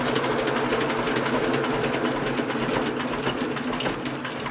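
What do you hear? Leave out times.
1957 Lister FR2 two-cylinder, water-cooled diesel engine, 1.6 litre, running steadily with its generator head.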